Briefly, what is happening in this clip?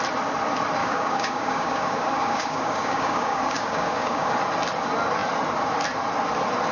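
Steam-powered sawmill's flat drive belts, pulleys and large circular saw blade running idle at a steady speed.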